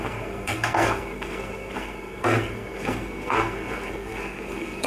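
A spoon or spatula knocking against the cooking pan while the dry bitter gourd stir-fry is stirred: about five short, sharp clicks spread out, with quiet between them.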